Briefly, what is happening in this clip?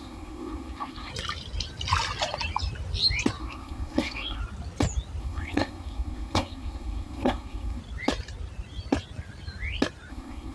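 Water sloshing and splashing as a man wades and works in a shallow pond, with birds chirping faintly.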